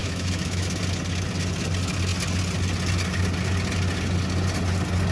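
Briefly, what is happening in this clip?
Small tracked rice combine harvester running: a steady low engine hum with the clatter of its cutting and threshing gear, growing gradually louder.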